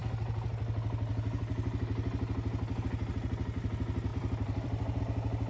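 Arctic Cat DVX400 ATV's single-cylinder four-stroke engine idling steadily, with an even, rapid pulse of about a dozen beats a second.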